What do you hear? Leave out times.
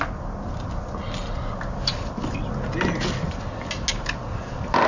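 A power tool spinning out the rear seat bolts in three runs.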